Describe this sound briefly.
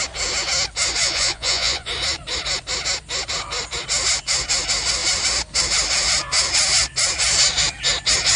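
Coucal (burung bubut) giving a harsh, hissing rasp, chopped by many brief breaks.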